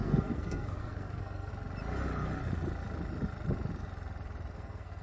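Motorcycle engine running steadily at low revs, with a few brief dull knocks.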